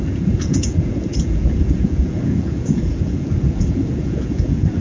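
Steady low rumble of an airliner cabin in flight: engine and airflow noise heard from inside the cabin.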